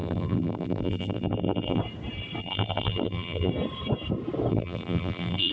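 Street traffic noise on a city road, a steady rumble of passing vehicles. A steady high-pitched tone sounds over it from about half a second in until past the middle and returns briefly near the end.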